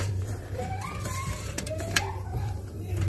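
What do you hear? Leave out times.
Indistinct voices in the background over a steady low hum.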